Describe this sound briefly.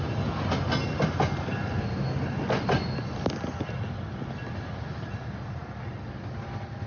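Metrolink commuter train with an MP36 diesel locomotive running past and away.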